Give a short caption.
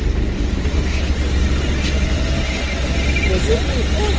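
Car engine running at low speed, heard from inside the cabin as a steady low rumble, with faint voices of people outside.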